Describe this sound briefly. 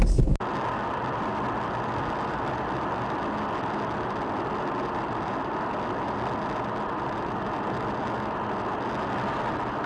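Loud rumbling and knocking from inside a car as it leaves a snowy road in a crash.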